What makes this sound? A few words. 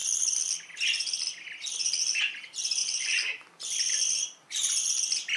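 budgerigar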